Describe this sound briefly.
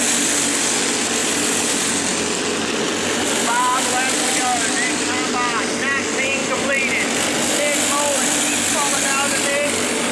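Several small racing kart engines running at speed together, their pitch rising and falling steadily as the karts lap.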